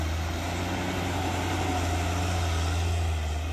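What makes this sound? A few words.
truck engine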